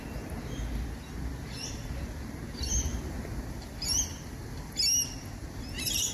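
Red-rumped parrots giving short, high chirping calls about once a second, starting about one and a half seconds in and growing louder, over a low background rumble.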